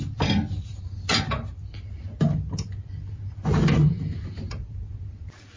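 Brass kerosene heater being put back together after lighting: a series of metallic clunks and knocks as its chimney is lowered over the burner and the fittings are set in place. The loudest clunk comes about three and a half seconds in.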